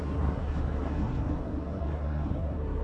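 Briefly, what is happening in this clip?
Fishing boat's engine running steadily under a haze of wind and water noise.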